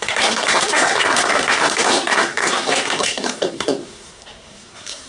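Applause from a small audience clapping. It starts abruptly and dies away about four seconds in.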